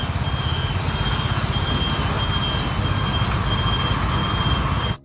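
Semi-truck diesel engine running with a steady, fast-pulsing low rumble and a thin high tone that comes and goes. It cuts off abruptly about four and a half seconds in.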